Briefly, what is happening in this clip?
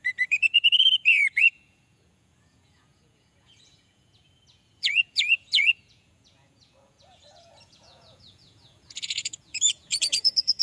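Orange-headed thrush singing in five bursts of rapid, varied whistled phrases with short pauses between them.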